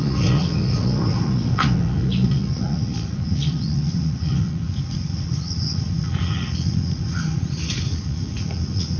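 Steady high-pitched insect chorus, crickets chirring, over a low hum, with one sharp click about one and a half seconds in.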